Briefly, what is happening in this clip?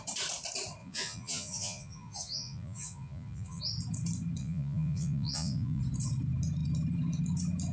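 Knife scraping the peel off a bottle gourd in quick, irregular strokes.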